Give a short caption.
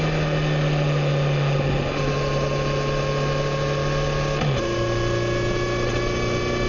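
Kawasaki Z900RS inline-four with its stock exhaust running at steady highway cruise.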